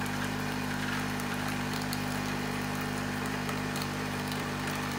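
Miele CM 7750 bean-to-cup espresso machine's pump running steadily while it dispenses an espresso, a low, even hum.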